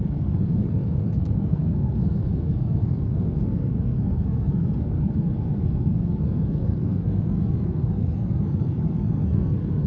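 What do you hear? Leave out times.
Airliner cabin noise: the jet engines and rushing air make a steady, loud low rumble inside the cabin.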